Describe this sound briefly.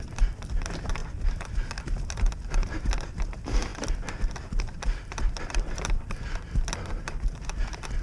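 Continuous jolting thuds and rustling from fast travel over a rough, rutted grass track behind a two-dog team, with a low rumble of wind on the head-mounted microphone.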